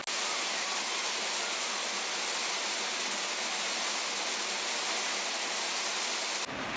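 A steady, even hiss like rain or static, with no low rumble. It cuts in abruptly just after the start and cuts out abruptly near the end.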